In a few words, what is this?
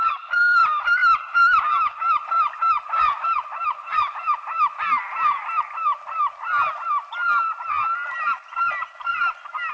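gull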